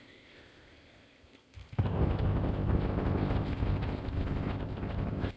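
Loud wind buffeting the microphone: a low, even rumbling rush that starts suddenly about one and a half seconds in and cuts off suddenly about three and a half seconds later, with fainter wind hiss before and after it.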